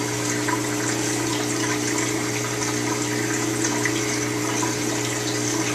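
Saltwater aquarium's pump and filter running: a steady trickle of moving water over a constant low hum.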